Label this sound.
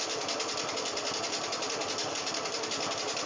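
starter motor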